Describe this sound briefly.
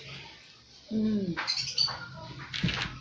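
Close-up eating sounds at a table.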